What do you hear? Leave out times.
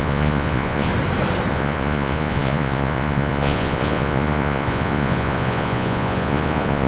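Container wagons of a freight train rolling past, a steady noise of wheels on rails with a couple of short clicks from the wheels early in the passage.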